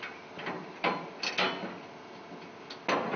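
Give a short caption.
Sharp metallic knocks and clanks from the latch and fittings of a freight wagon's steel side door being worked by hand, about half a dozen in uneven succession.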